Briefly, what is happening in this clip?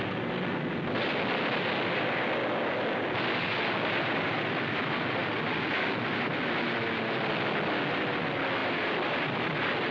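A loud, steady roar of aircraft engines.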